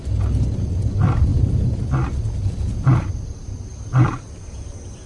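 Lion roaring: a series of deep grunting calls about a second apart, the last few loudest.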